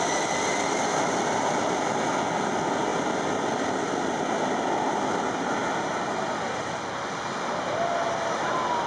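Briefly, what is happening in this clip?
Twin Pratt & Whitney PW2037 turbofans of a Boeing 757-200 spooled up to takeoff power, a loud steady jet roar as the airliner begins its takeoff roll.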